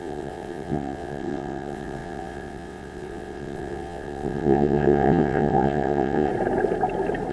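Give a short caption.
Scuba regulator breathing underwater.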